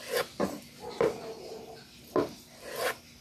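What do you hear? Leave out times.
Kitchen knife slicing through blocks of tofu.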